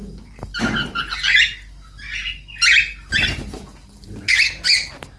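Cockatiel growling at a person: repeated short, harsh hissing bursts with short pauses between them, the defensive warning noise of an annoyed cockatiel.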